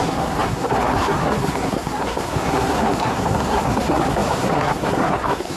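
Wind blowing across the microphone: an unpitched, gusty noise that keeps swelling and dipping.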